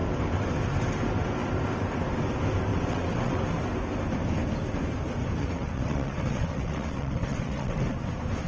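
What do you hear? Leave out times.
Diesel engine of an MSRTC ST bus running under way, with road noise and the body and fittings rattling, heard from the driver's cabin.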